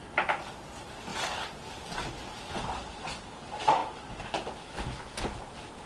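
Scattered light knocks and clicks, about eight in all, of tools and containers handled on a wooden workbench while two-part epoxy is mixed.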